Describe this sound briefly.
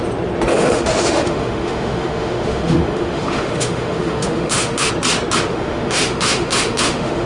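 Paintbrush strokes on a stretched canvas, short scratchy rubbing strokes that come irregularly, sometimes in quick runs of several, over a steady low hum.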